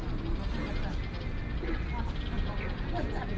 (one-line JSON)
{"title": "Lanzhou Park, Datong Dist., Taipei City - in the Park", "date": "2017-04-09 16:39:00", "description": "in the Park, sound of the birds, Traffic sound, frog sings", "latitude": "25.06", "longitude": "121.52", "altitude": "11", "timezone": "Asia/Taipei"}